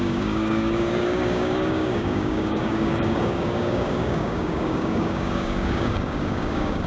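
ATV engine running steadily at road speed, its note holding with a slight dip a couple of times, over wind noise on the microphone.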